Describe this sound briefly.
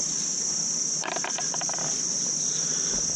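A steady, high-pitched insect chorus from the summer vegetation.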